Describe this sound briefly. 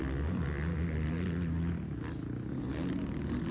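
Motocross bike engines revving hard and easing off as riders pass, the pitch rising and falling over and over.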